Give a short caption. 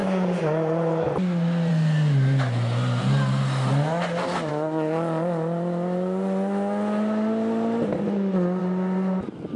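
Renault Clio rally car's four-cylinder engine driven hard, its pitch climbing and dropping again and again with each gear change and lift.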